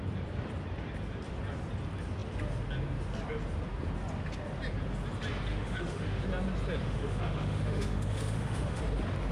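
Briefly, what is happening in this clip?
Street traffic: a motor vehicle passes close by.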